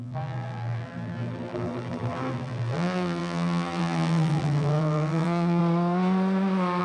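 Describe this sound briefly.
Classic rally car engines running on a stage.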